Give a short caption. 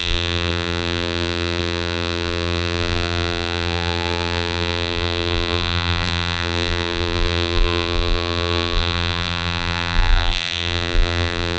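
Go-kart engine heard from onboard under hard acceleration.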